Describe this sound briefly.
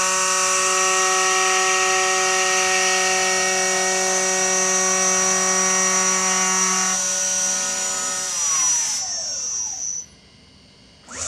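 High-speed 2.2 kW spindle of a homemade CNC mill running with a steady whine while a 6 mm two-flute endmill machines 10 mm aluminium plate.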